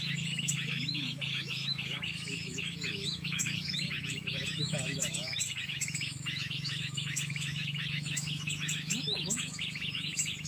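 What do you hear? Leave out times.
Small songbirds chirping and twittering steadily in the treetops.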